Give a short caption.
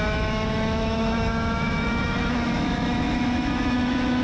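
100cc two-stroke kart engine at racing speed, heard onboard.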